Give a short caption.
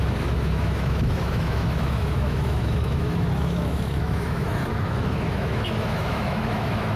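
Busy street traffic: motorbike and car engines running and passing.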